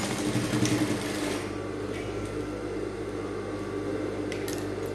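Sewing machine stitching a seam for about a second and a half, then stopping, leaving a steady hum underneath. A few light clicks come near the end.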